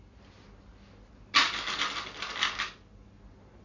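Small plastic sewing clips rattling and clicking for about a second and a half in the middle, as they are handled and clipped onto the fabric.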